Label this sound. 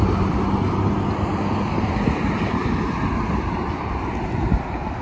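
traffic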